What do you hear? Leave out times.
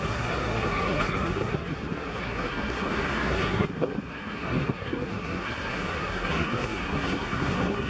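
Wind buffeting the microphone over choppy sea water washing against breakwater rocks: a steady rushing noise.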